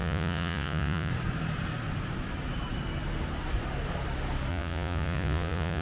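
Steady low rumble of street background noise, like road traffic.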